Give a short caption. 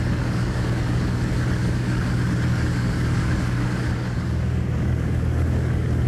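Light aircraft's piston engine and propeller droning steadily in flight, heard from inside the cockpit.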